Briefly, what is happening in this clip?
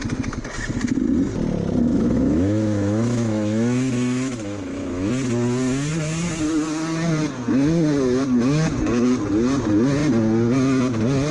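Enduro dirt bike engine on the trail, revving up and down over and over with constant throttle changes.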